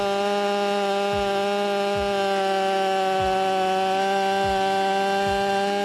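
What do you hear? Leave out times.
Stihl 462 chainsaw with a dual-port Bark Box muffler cutting through a tan oak log at full throttle, steady under load.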